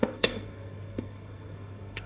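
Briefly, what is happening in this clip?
Metal spoon clinking and scraping against the inside of a pressure cooker pot and a plate while cooked ridge gourd and tomatoes are lifted out.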